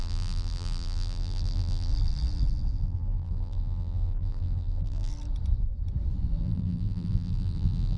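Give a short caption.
Steady low rumble of the trolling boat's engine with wind and water noise, under the mechanical whir and clicking of a line-counter trolling reel.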